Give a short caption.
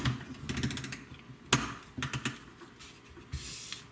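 Plastic shrink-wrap film crackling and clicking as it is smoothed by hand and tacked to a coil core with a small craft heat iron: scattered sharp clicks.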